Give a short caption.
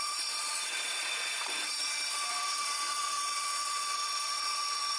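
SuperMax drum sander running, its spinning abrasive drum sanding down the face of a birch slab filled with crushed soapstone and CA glue as the conveyor carries it through.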